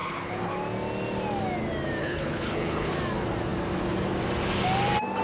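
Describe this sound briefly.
Police car siren wailing in slow rising and falling sweeps over a steady rumble of engine and road noise from a high-speed car chase.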